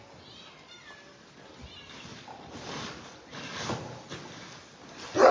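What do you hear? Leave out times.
Cats meowing while dry cat food is scooped with a metal cup from a plastic barrel, rustling and rattling.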